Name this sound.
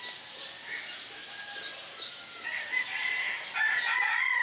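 rooster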